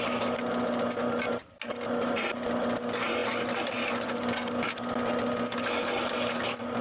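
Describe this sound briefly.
Drill press motor running with a steady hum while a twist bit cuts holes through a steel knife blank's handle, the cutting adding an uneven scraping over the hum.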